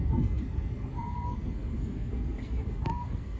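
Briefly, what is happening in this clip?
Steady low rumble of the Acela Express rolling along the track, heard from inside the passenger car.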